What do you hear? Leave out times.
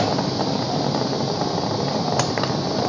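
Operating-room background hiss with a handful of sharp, isolated clicks from surgical instruments being handled during suturing.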